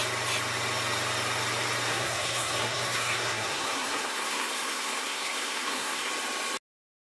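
Bench disc sander's motor running with a steady low hum under a hiss. The hum stops about three and a half seconds in as the sander is switched off and the disc spins down, and the remaining hiss cuts off abruptly near the end.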